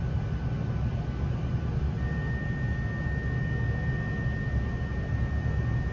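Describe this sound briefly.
Interior of an NI Railways Class 3000 diesel multiple unit running.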